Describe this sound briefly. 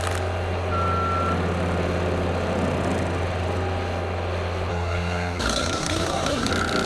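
Cat compact track loader's diesel engine running under load, with its front-mounted mulcher head shredding brush.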